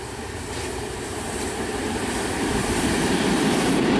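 PKP EP07 electric locomotive EP07-356 hauling an Intercity passenger train as it approaches and comes alongside, its running noise growing steadily louder.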